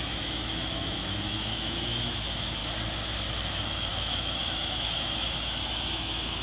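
River passenger boat's engine running steadily while its propeller churns white wash, with a steady rush of churning water.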